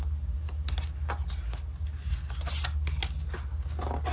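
Tarot cards being handled: the cards slide and rub against each other as they are passed from hand to hand, with several soft scrapes and one sharper flick about two and a half seconds in. A low steady hum lies underneath.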